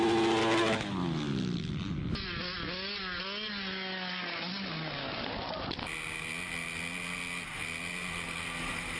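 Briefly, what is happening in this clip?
Dirt bike engines revving across three quick cuts.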